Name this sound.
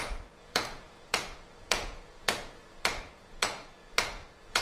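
blacksmith hammer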